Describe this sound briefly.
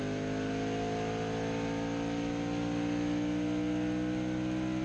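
Beretta-bodied drag race car's engine heard from inside the cockpit during a full-throttle drag strip pass.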